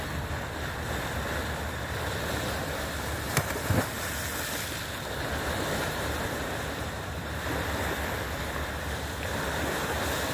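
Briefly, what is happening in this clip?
Steady rush of the bow wave breaking along a moving boat's hull, with wind buffeting the microphone.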